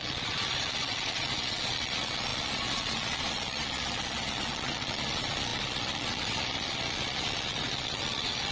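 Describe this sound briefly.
Large band sawmill running steadily, its blade ripping wadang timber into planks, over the constant low hum of the saw's drive.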